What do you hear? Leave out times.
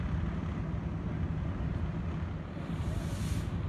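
Steady low rumble of vehicle engines and road traffic.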